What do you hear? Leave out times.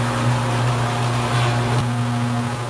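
Electric floor machine running steadily, its motor humming as the pad scrubs a wet terrazzo floor to strip off the old wax.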